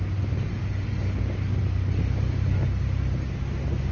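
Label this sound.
vehicle horn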